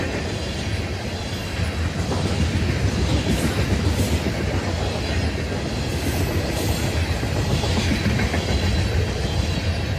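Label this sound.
freight train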